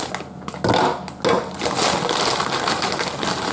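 Frozen broccoli florets being dropped by hand into an air fryer basket: crinkling and rustling, with two sharp knocks about half a second in and half a second later.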